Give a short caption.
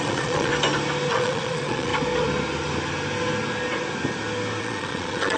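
Diesel engine of a cable-operated crawler crane running steadily as it swings its clamshell grab.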